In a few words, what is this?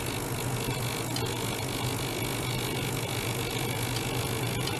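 ultrasonic cleaner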